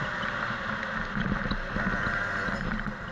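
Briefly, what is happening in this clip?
Daytona DMAX go-kart engine heard from on board at racing speed. It revs up in long rising sweeps along the straights and drops back when the throttle lifts for corners, several times over.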